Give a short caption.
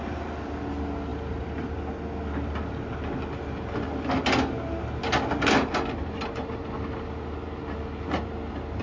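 Kobelco SK120-1 excavator's diesel engine running steadily, its hum shifting slightly in pitch as the machine works.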